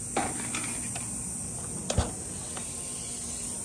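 Outdoor ambience: a steady high-pitched hiss, with a light knock about half a second in and a sharper, louder knock about two seconds in.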